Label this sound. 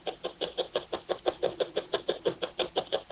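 felting needle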